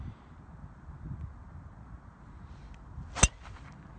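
Golf driver striking a teed ball on a tee shot: a single sharp crack about three and a half seconds in.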